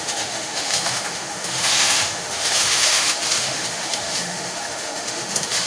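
Water boiling steadily in a stainless steel saucepan, a continuous bubbling hiss, as handfuls of fresh spinach leaves are dropped into it, with a couple of brief swells in loudness.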